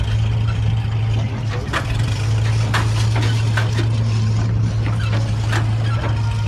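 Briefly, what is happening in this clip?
Toyota pickup's engine running steadily at low revs while crawling over rock, rising briefly a few times, with scattered light clicks and knocks.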